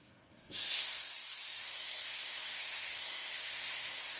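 Water poured into semolina roasted in hot oil in a frying pan, sizzling loudly as it hits the hot fat and flashes to steam. It starts suddenly about a second in and keeps going steadily.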